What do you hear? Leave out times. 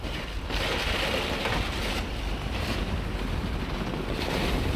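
Toyota Hilux 2.4 turbodiesel pickup driving.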